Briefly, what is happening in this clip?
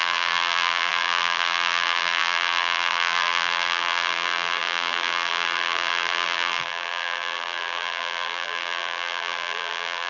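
Steam tank locomotive No. 403 hissing steam steadily while standing.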